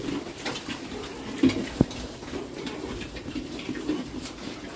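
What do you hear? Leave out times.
Pigs in a pen grunting softly: Duroc-cross piglets with their Large White sow, a string of short low grunts at an uneven pace, with scattered clicks and rustling.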